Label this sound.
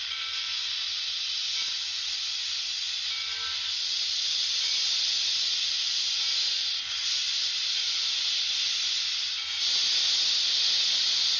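steam locomotive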